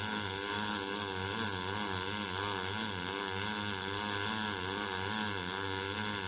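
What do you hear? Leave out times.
MIG welding arc from a Decapower UltraMIG-230 Expert double-pulse welder, burning steadily as a bead is laid. It makes a constant buzz with a slightly wavering pitch and a hiss above it.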